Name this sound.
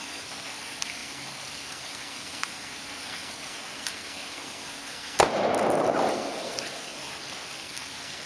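dry ice bomb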